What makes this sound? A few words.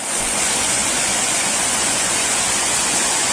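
stream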